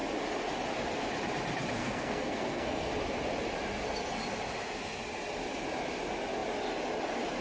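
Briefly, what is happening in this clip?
Freight train of open wagons behind an ET22 electric locomotive passing at speed, with a steady rolling noise of wheels on rail.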